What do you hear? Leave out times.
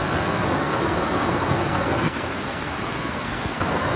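Stream water rushing steadily.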